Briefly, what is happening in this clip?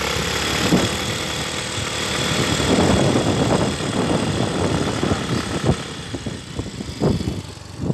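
Small motorcycle running while being ridden, its engine mixed with wind rushing and buffeting over the phone's microphone.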